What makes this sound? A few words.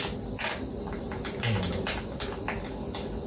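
mess tin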